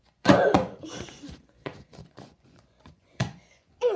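Short knocks, taps and scuffs of props being handled by hand, with the loudest clatter about half a second in and another sharp tap near the end, as a plastic kids' cup is set down.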